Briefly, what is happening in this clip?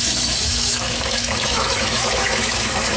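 Kitchen faucet running steadily into a sink, the stream splashing over a spider monkey's hands as they are washed under it.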